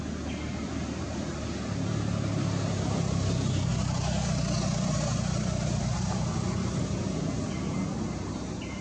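A motor vehicle passing by, its engine hum swelling to a peak about halfway through and then fading away.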